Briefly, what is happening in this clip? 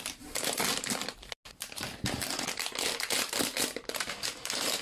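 Thin plastic parts bags crinkling and tearing as they are handled and ripped open by hand: a busy, near-continuous crackle full of small clicks.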